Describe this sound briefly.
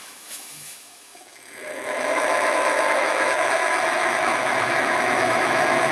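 A few sharp clicks and knocks from the rotary table's locks being tightened by hand.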